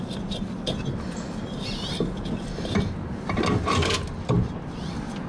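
Knocks and clatter from hand work on a zero-turn mower's deck while a deck belt is being fitted: a single knock about three seconds in, a loud cluster of knocks around four seconds, and one more half a second later, over a steady low hum.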